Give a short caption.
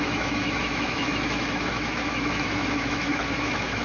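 Atlas metal lathe running with its four-jaw chuck spinning while a boring bar takes a 20-thousandths cut inside a metal block, opening the bore.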